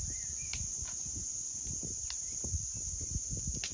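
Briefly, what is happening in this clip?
A steady high-pitched insect chorus.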